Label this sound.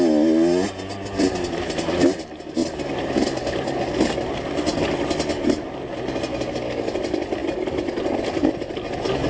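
dirt bike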